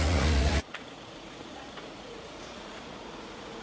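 A loud low rumble with hiss cuts off abruptly under a second in. Steady road-traffic noise follows, from cars driving along a town street.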